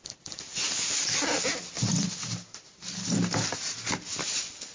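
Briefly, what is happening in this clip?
A plastic VHS case being handled and turned over on a plastic-covered table.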